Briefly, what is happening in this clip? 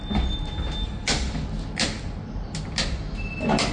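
1994 Express passenger lift: clicks and knocks, a short beep.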